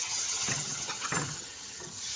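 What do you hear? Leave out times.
Sizzle of hot water hitting a chicken and potato curry in a hot metal kadai.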